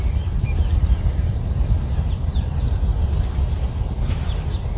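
Wind rumbling on the microphone outdoors, with birds chirping faintly now and then.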